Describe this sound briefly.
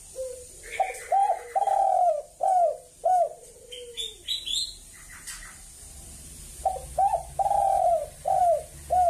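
Spotted dove (tekukur) cooing loudly and repeatedly.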